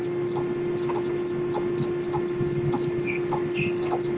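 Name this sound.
pocket watch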